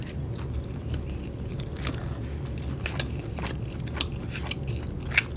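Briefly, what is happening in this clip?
Close-miked chewing of stir-fried egg noodles.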